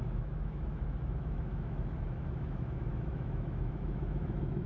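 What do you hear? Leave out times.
Steady low engine rumble with a droning hum underneath, holding an even level throughout.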